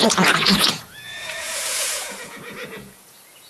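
A horse whinnying in a quick run of neighing pulses for about a second, then quiet with a few faint soft sounds.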